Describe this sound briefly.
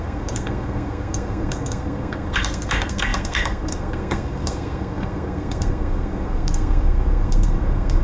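Computer keyboard typing: scattered faint keystrokes.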